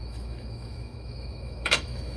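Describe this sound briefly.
Brake line fittings handled and threaded at the ABS hydraulic unit: a few light clicks.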